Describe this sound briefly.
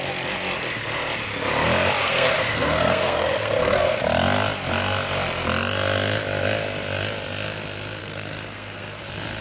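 Trail motorcycle riding a slippery woodland trial section.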